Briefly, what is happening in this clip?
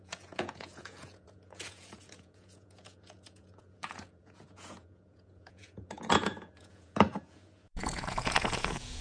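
Scattered soft taps, clicks and paper rustles of fried chicken and potato wedges in paper-lined boxes being handled and set out.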